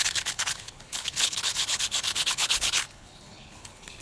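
Crisp gram-flour batter crust on fried eggplant fritters (beguni) crackling and crunching as hands break them open, a dense rapid crackle that stops abruptly about three seconds in. The crackle is the sign that the coating is still crisp well after frying.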